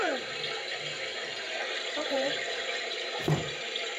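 Water running steadily from a tap into a bath, a continuous hiss. A single sharp knock about three and a half seconds in.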